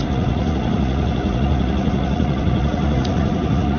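An engine running steadily: a low rumble with a constant hum, and two faint clicks.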